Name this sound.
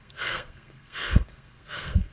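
blowing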